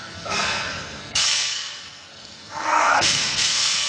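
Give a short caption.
Hard, heavy breathing of an exhausted athlete between barbell lifts.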